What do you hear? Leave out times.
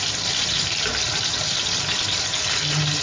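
Chicken gola kababs shallow-frying in hot oil in a pan: a steady sizzle with fine crackling.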